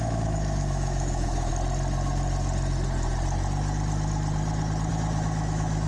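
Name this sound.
truck engine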